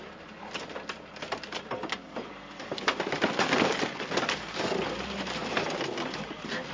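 Sheet metal and engine mounts snapping, cracking and creaking under the hydraulic engine-puller forks of a wheel loader as they pull at a scrap car's engine. The sharp snaps are thickest in the first few seconds, then give way to a denser grinding over a low engine hum from the loader.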